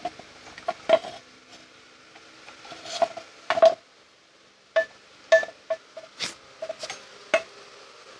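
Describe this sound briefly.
Irregular metallic clinks and knocks as a Jeep Cherokee KL's rear coil spring is worked free of the lowered lower control arm and lifted out by hand, with a quick run of clinks late on.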